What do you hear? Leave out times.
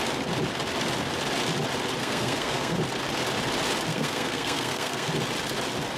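Heavy rain falling hard on a car's windshield and roof, heard from inside the car. The windshield wipers sweep steadily.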